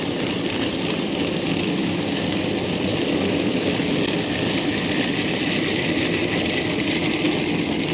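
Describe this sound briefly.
OO gauge model goods train of wagons rolling past on its track: a steady, continuous rumble and clatter of small metal wheels on rail.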